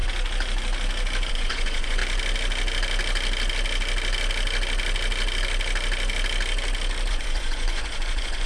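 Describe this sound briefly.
1990 Mercedes-Benz 300D 2.5 Turbo's five-cylinder turbo diesel idling with a steady, rapid diesel clatter just after a cold start.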